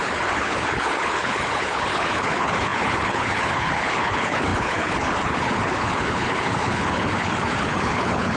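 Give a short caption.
Steady traffic noise of buses and other vehicles.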